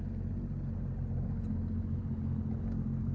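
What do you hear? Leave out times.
Sea-Doo personal watercraft engine running at low speed, close to the microphone.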